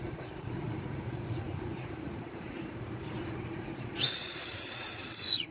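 A single loud, shrill whistle about four seconds in, held at one high pitch for about a second and a half and dipping slightly as it stops, over a low steady background rumble.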